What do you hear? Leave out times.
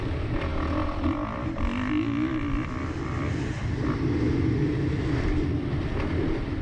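450cc four-stroke motocross bike engine revving hard and changing pitch as the throttle opens and closes around a dirt track.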